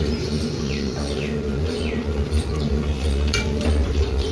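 A small bird chirping over and over, short falling calls about every half second, over a steady low hum. A single sharp click about three and a half seconds in.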